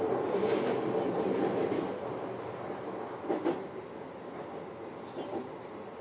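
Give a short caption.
Sotetsu 12000 series electric train running at speed, heard from the driver's cab: a steady running noise with sharp clacks of the wheels over rail joints and points.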